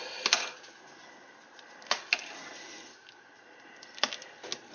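A spoon stirring thick split pea soup in a slow cooker pot, with a few light, irregular knocks of the spoon against the pot.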